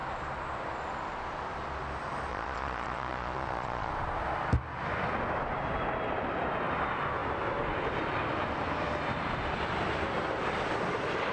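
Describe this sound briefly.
Boeing 787 Dreamliner jet airliner on final approach flying past.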